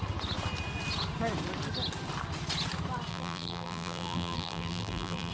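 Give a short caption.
Distant crowd voices over a steady low rumble.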